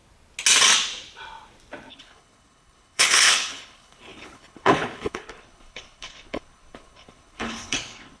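Welder tacking a bolt onto the head of a stripped screw, to get a grip on it for removal: several short bursts of arc crackle, then a longer run of crackling near the end.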